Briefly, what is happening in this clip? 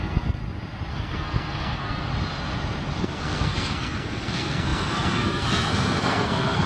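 Jet engines of a Boeing 737 airliner, a steady rushing roar during the landing.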